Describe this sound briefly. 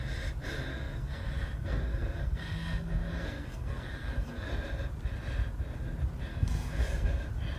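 A frightened woman breathing hard and gasping, over a low steady rumble.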